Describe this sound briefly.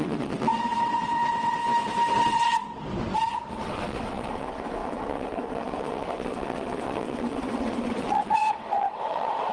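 Steam locomotive working.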